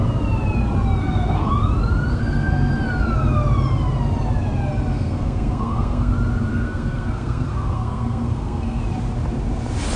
sound-Sirens from inside apartment
Recording of ambulance/police sirens in Washington DC (from inside an apartment)
rescue, police, ambulance, siren, emergency, sirens